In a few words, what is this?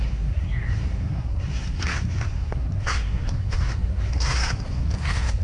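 footsteps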